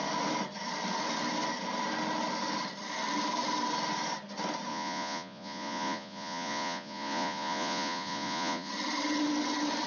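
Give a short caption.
Wood lathe running while a tool scrapes against the spinning workpiece made from pencils.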